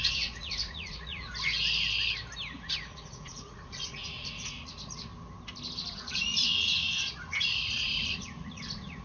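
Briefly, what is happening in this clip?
Tree swallows twittering.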